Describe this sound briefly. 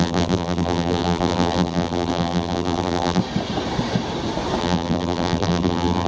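LHB passenger coaches of an express train running past at speed: a loud, steady rush of steel wheels on rail with clicks as the wheels cross the rail joints.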